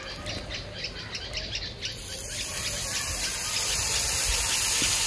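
Birds chirping faintly at first, then, from about two seconds in, a steady hiss that grows louder: tomahawk steaks sizzling as they are laid on the hot kamado grill grate.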